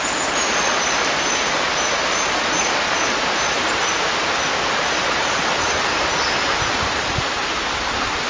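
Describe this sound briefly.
River water rushing steadily over rocks.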